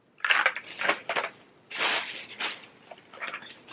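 Cardboard crayon boxes handled in the hands: a run of short, irregular rustles and scrapes starting about half a second in.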